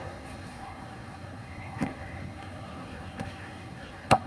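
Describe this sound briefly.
Meat cleaver chopping the claw tips off raw chicken feet on a thick wooden chopping block.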